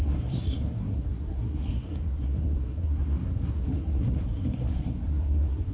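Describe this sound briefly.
Steady low rumble of engine and tyre noise heard from inside a truck's cabin while driving slowly down a street.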